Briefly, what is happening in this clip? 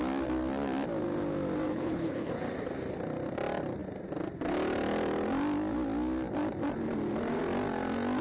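Motocross bike engine heard from the rider's helmet, revving hard and dropping again and again as it accelerates, shifts and slows through the track.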